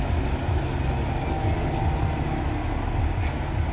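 Semi-truck diesel engines running as the parade trucks roll past, a steady low rumble. There is one short high tick about three seconds in.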